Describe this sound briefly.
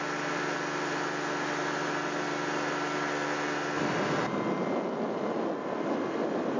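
Powered parachute's engine and propeller running steadily in flight, a loud drone with several steady tones.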